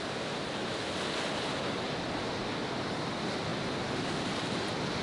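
Ocean surf breaking, a steady rushing hiss with some wind.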